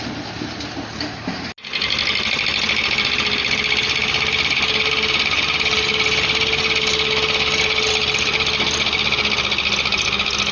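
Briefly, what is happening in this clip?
Hydraulic excavator running steadily with a high whine while the bucket digs sandy soil.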